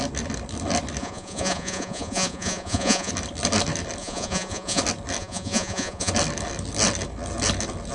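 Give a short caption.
Old hand-cranked eggbeater drill turning, its gears clicking and whirring as the bit grinds its way through a silver ring band.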